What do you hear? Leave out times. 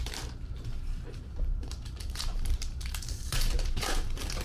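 Plastic and foil wrapping on hockey card boxes and packs crinkling and tearing as they are opened by hand, in irregular crackling bursts, with a couple of dull knocks of boxes set down on the table.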